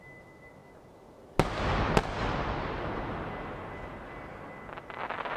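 Two 12-inch aerial firework shells bursting: two sharp booms about half a second apart, followed by a long rolling echo that slowly dies away. About five seconds in, a dense crackling from the shells' crackle stars begins.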